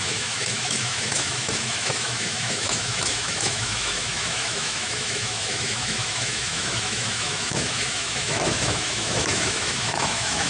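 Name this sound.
knocks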